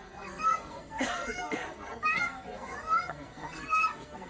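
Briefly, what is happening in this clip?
Children's voices: chattering, calling and shouting while they play, in short high bursts with a few louder shouts.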